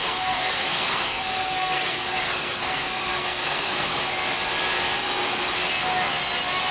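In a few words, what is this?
power saw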